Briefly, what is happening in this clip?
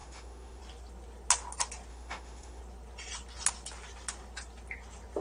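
Kittens playing.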